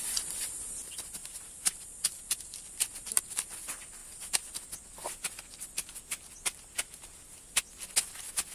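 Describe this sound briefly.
A machete chopping at the base of a bamboo shoot in dry bamboo litter: many sharp chops and crackles of leaves over a steady high insect drone.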